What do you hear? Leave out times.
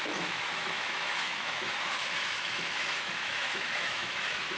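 Thinly sliced marinated beef sizzling and frying in a hot oiled pan, stirred with a silicone spatula.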